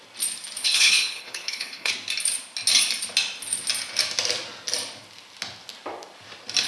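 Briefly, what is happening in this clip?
Rubber tread being ripped off an Omskshina OI-25 truck tyre with long-handled pincers, the steel pincers and their chain clinking and rattling. The sound comes in irregular bursts with short pauses as each pull is taken.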